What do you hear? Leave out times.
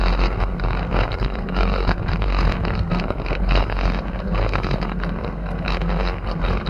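Wind rushing and buffeting over the microphone of a moving bicycle, with a steady deep rumble.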